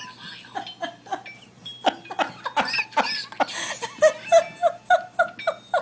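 A person laughing in a run of short repeated bursts, about three a second, starting about two seconds in.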